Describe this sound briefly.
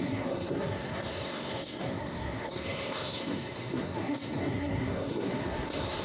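Automatic hydraulic paper-plate making machine running through its pressing cycle.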